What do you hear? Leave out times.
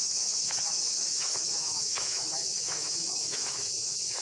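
Cicada chorus: a steady, high-pitched, unbroken buzz, with faint distant voices underneath.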